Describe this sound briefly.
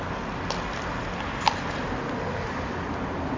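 Steady background noise of a street food stall, with a few sharp taps.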